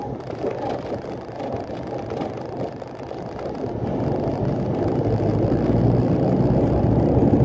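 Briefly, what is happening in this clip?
Loaded truck's diesel engine heard from inside the cab, running steadily at low road speed.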